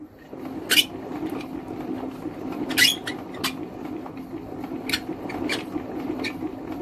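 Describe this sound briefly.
Norman flat-twin engine being turned over while its magneto's plug lead is checked for a spark.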